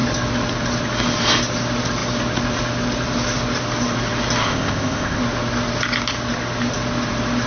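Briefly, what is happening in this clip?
Steady low electrical hum, with a few faint taps and rustles of hands handling makeup.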